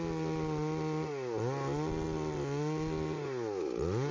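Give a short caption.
Stihl MS 382 two-stroke chainsaw running at high revs while cutting into a large tree trunk, its engine note dipping again and again as the chain loads up in the wood and recovering each time.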